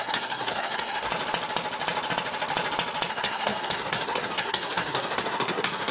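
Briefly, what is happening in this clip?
Briggs & Stratton Animal single-cylinder four-stroke kart engine running steadily at a constant speed during its break-in.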